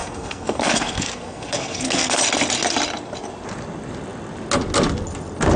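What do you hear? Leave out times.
BMX bike and rider crashing, the bike's metal frame and wheels slamming and clattering on pavement and a ramp: a string of sharp separate impacts.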